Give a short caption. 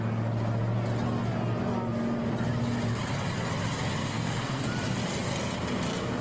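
Engines of several demolition derby cars running together in a steady loud drone.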